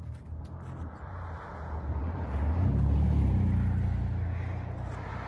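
A car driving past on the road, its engine hum and tyre noise swelling to the loudest about two and a half seconds in, then fading as it moves away.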